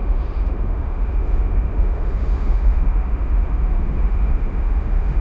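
An Airbus A340-300's four CFM56 jet engines at take-off thrust during the take-off roll: a loud, steady rumble.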